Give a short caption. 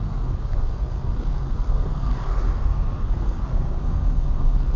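Steady low rumble of a car driving on a wet road, heard from inside the car.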